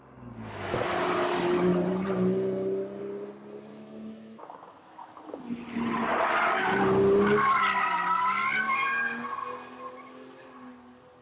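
2020 Toyota Supra under hard acceleration, in two pulls: the first about half a second in, and a second, louder one about five and a half seconds in with a high whine over the exhaust note, fading away near the end.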